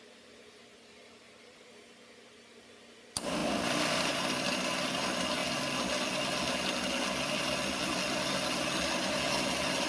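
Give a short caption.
Countertop electric blender running at full speed, puréeing tomato, onion, garlic and red pepper into a paste.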